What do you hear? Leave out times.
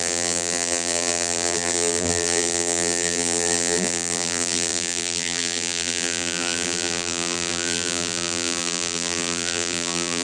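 Water running from a hand-held grooming-tub sprayer.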